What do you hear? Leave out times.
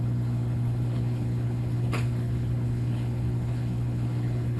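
Steady low electric hum of running saltwater-aquarium equipment.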